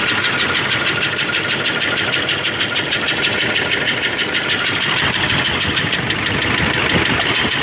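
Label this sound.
diesel engine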